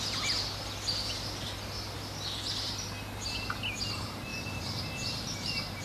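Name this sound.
birds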